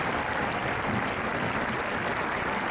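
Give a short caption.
Large audience applauding steadily.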